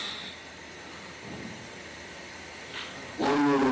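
A pause in a man's preaching filled with steady background noise, with no voice in it; his voice comes back loudly about three and a half seconds in.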